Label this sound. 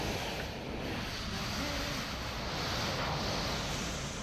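wind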